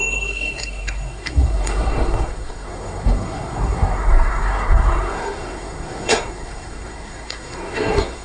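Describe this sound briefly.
Small hand tools and fingers working at a bicycle's hydraulic brake lever.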